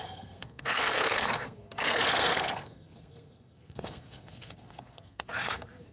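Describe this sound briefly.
Toyshine RC stunt car's small electric drive motors whining in short bursts as the throttle is worked.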